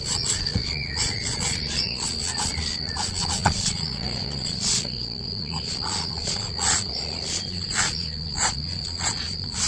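Insects chirring with a steady high-pitched trill, with a few light scratches of a pencil drawing lines on sketchbook paper.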